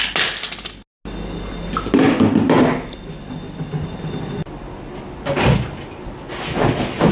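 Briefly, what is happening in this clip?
Several separate dull thuds and knocks of plastic water bottles being flipped and landing on furniture and tabletops.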